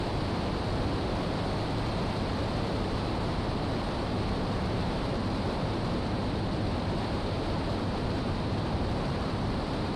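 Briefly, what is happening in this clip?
BMW drift car driven hard, its engine and the wind overloading a bonnet-mounted camera's microphone in a loud, rough roar.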